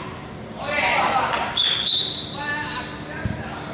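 Players shouting during a futsal game, with a few sharp kicks of the ball about halfway through and a duller thud of the ball near the end.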